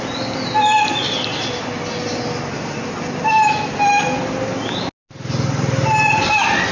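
Short, clear animal calls, mostly in quick pairs, heard three times over a faint steady background hum, with a brief break in the sound about two thirds of the way through.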